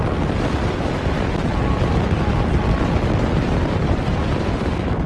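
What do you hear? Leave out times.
Loud, steady rushing of wind on the microphone and road noise from a truck driving at speed, with the phone held out near the road.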